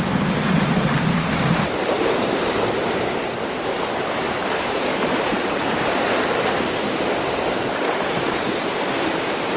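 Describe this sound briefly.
Ocean surf washing and breaking, with wind buffeting the microphone.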